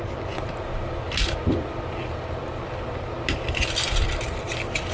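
Handling clicks and taps from a small plastic remote-control toy being switched on and turned over in the hands. One sharp click about one and a half seconds in is the loudest, with lighter ticks and taps later and a dull knock near the end.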